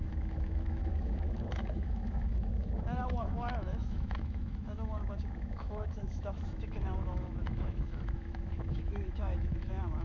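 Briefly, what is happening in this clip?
Steady low rumble of wind on a GoPro's microphone and road noise from a recumbent trike in motion, with a woman talking over it.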